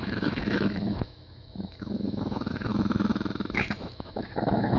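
Chihuahua puppy growling in bouts with short pauses as a hand touches her while she eats a treat: food guarding. A sharp click about four seconds in.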